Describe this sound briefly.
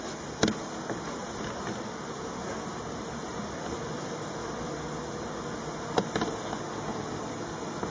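A mass of honeybees buzzing steadily in a hive box.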